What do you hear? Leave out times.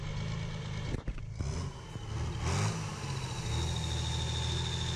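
International 1486 pulling tractor's turbocharged inline-six diesel, freshly refreshed, being driven and revved. The engine climbs briefly.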